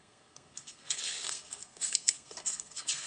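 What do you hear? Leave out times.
Pages of a picture book being turned by hand: paper rustling and flapping in short bursts.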